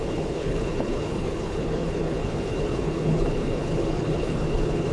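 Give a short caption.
Steady road and engine noise of a car cruising on an elevated expressway, heard from inside the cabin as a continuous low rumble of tyres and engine, with a faint steady high whine over it.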